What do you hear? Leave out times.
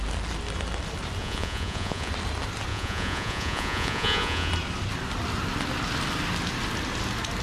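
City street traffic.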